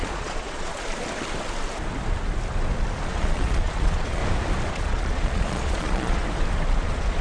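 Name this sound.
river water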